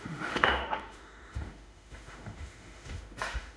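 A few knocks and rustles of household items being handled, the loudest knock about half a second in and a short cluster of taps near the end.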